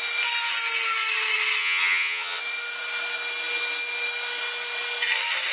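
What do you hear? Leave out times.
Hand-held die grinder running at high speed, its bit grinding out the holes of a metal engine mount.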